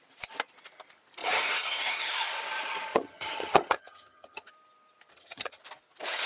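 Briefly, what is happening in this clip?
DeWalt benchtop thickness planer running with a board feeding through.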